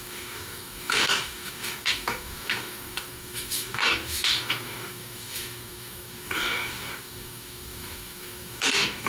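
Steel pry bar clanking against the flywheel of a seized Buick 455 V8 as it is levered to rock the frozen crankshaft. A string of about ten sharp metal clanks starts a second in, and the loudest comes near the end.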